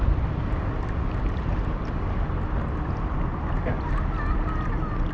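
Steady wind rushing over the microphone and water lapping around a small boat, with a faint wavering whistle a little past halfway through.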